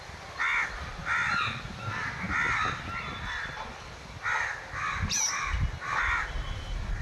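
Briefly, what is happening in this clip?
Crows cawing over and over, several calls following one another closely. Irregular low rumbles run underneath.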